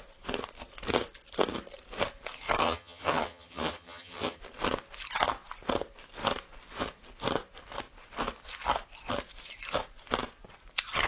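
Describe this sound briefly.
Hard clear ice being bitten and chewed close to a microphone: a steady run of sharp, rapid crunches and cracks.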